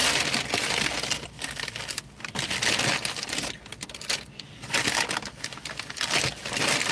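Brown paper takeaway bag crinkling and rustling as hands rummage inside it, in irregular bursts with brief pauses.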